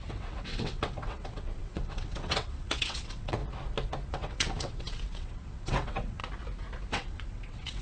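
Foil Pokémon booster packs crinkling and a clear plastic packaging tray clicking as the packs are lifted out and handled: a run of irregular small crackles and clicks.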